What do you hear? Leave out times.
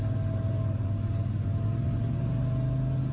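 Off-road vehicle engine running steadily at low revs, a continuous low drone with a thin whine above it.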